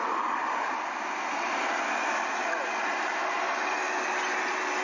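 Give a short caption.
Backhoe loader's diesel engine running as it drives along the road, heard as a loud, steady roar.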